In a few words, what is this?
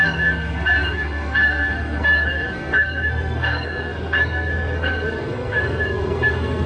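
train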